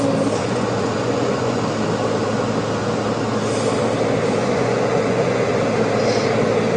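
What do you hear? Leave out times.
Tesla Model S climate-control fans ramped up with the air-conditioning compressor running: a steady rush of air over a low hum, heard inside the cabin.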